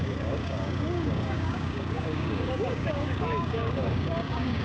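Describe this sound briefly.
Spectators talking over one another, no single voice clear, over the steady low running of car engines on the field.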